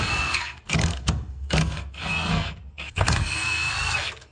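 Milwaukee Fuel cordless impact wrench hammering in several short runs, its motor whine rising at the start of each run and falling as it stops, as it undoes the 17 mm bolts of a car's rear subframe brace.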